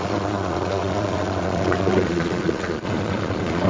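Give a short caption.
Samsung washing machine running on a leak-test cycle after its hoses were replaced: a loud, steady mechanical hum.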